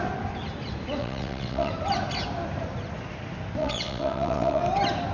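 Outdoor ambience: a steady low rumble with three distant drawn-out calls, each lasting half a second to a second, the last and longest from about three and a half to four and a half seconds in.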